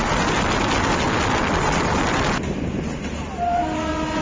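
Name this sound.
train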